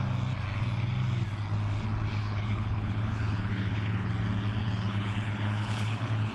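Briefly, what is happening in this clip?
Volvo BM tractor's diesel engine running hard under heavy load while pulling a plough, a steady deep drone.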